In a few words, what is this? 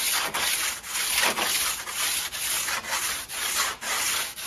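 sanding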